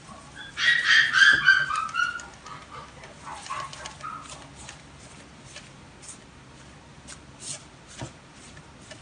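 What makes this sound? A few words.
dog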